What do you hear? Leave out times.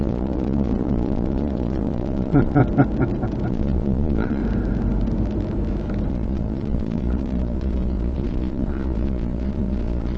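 Car engine and road noise heard from inside the cabin while driving, a steady low rumble.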